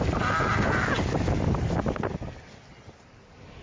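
Wind buffeting the microphone at a car's side window while driving, loud and rough, with a brief high cry about half a second in. About two and a half seconds in it drops to the much quieter sound of the moving car.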